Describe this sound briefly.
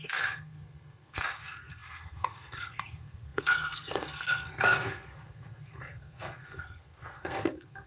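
Steel spoon clinking and scraping in a small steel bowl: irregular clinks, a few of them ringing briefly.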